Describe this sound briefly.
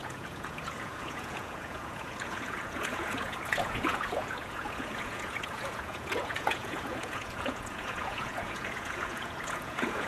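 Lake water lapping and splashing against racing kayaks and paddle blades: a steady watery hiss with scattered small splashes and drips.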